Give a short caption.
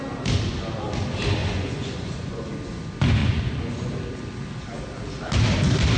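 Volleyballs thudding in a gym with a hollow echo.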